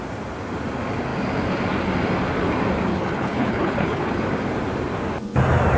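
A steady rushing rumble that builds over the first couple of seconds. It breaks off for an instant near the end, then comes back louder and deeper.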